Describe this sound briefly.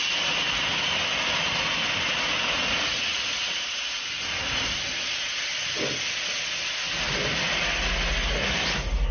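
A steam locomotive gives a short whistle blast.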